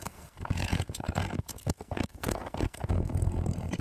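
Metal scraper blade scraping stuck-on tape residue off a plywood board, in many quick, irregular strokes.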